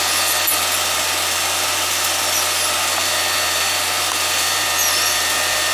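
Home movie projector running: a steady whir from its motor, with a low hum, hiss and a few faint ticks.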